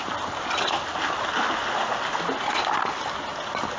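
A metal shopping trolley is hauled out of a canal lock on a rope, water sloshing and splashing off it. It clanks several times against the lock edge and brick paving as it lands, loudest about three seconds in. A steady rush of running water continues behind.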